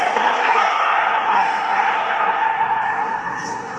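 People shouting and cheering at the end of a rally as a point is won, with one long held shout that dies away over about three seconds.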